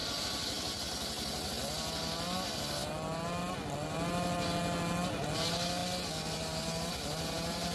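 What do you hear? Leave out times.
Engine-powered wood saw running and cutting timber.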